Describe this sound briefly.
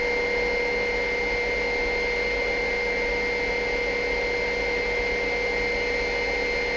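Helicopter in steady climbing flight: an even drone with a constant whine that holds the same pitch throughout.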